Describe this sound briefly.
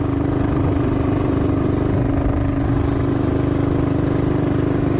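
Mini bike's small engine running at a steady speed under way.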